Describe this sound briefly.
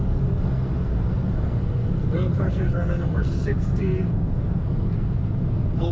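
A 1939 Plymouth street rod's engine and road noise heard from inside the cabin while cruising on the highway: a loud, steady low drone.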